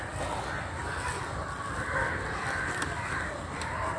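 Crows cawing faintly now and then over a low, steady background rumble.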